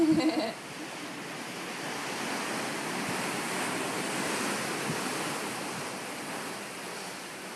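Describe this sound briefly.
Open-ocean wave wash and wind, a steady rushing that swells and fades, with wind buffeting the microphone.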